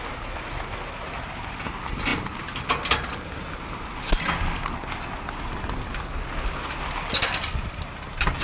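A padlock and latch being worked on a corrugated steel fence gate: a few sharp metallic clicks and rattles, one loudest about halfway through. Steady wind and light rain noise runs underneath.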